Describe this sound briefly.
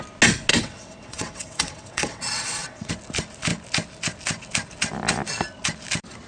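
Cleaver chopping garlic and green onions on a thick wooden chopping block: a few heavy single chops.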